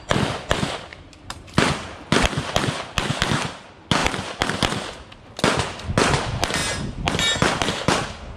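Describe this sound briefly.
Rapid strings of 9mm pistol shots from a SIG Sauer P320 X5 Legion, fired in fast pairs and runs with short breaks between strings.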